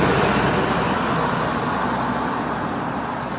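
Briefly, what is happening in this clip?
A motor vehicle passing by.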